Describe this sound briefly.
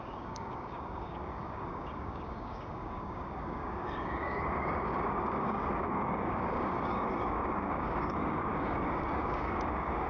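Boeing 747's four jet engines heard from a distance as the airliner rolls out after touchdown.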